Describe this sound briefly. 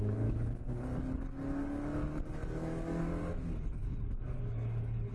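Toyota AE86's 5-valve 4A-G inline-four engine heard from inside the cabin.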